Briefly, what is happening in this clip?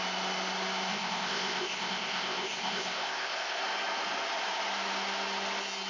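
Bench-top SRD drill pointer's electric motor switching on and spinning up to a steady hum and whine, with a drill bit being ground on its wheel and a few brief sharper scrapes.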